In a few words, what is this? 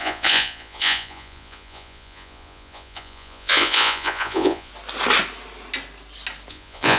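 hammer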